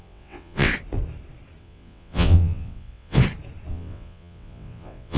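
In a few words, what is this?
cats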